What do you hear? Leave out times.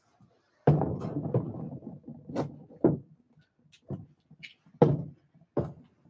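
Handling noise as rocks are picked through out of view.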